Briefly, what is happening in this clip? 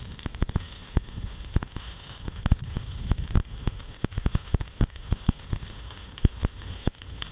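Shielded metal arc (stick) welding on a mild steel pipe joint: the coated electrode's arc burning with a steady hiss broken by many irregular sharp pops.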